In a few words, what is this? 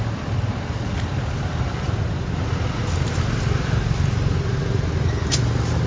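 vehicle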